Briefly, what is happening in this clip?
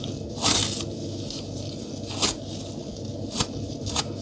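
Soapy yellow sponge being ripped apart by hand.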